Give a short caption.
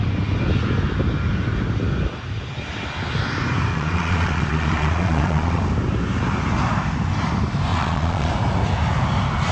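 Jet airliner taking off: its engines run at take-off power, a loud, steady rushing noise.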